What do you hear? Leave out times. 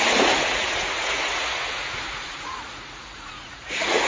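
Small waves breaking and washing up a sandy beach.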